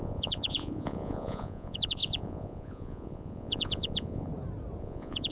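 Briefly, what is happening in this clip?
European greenfinch singing.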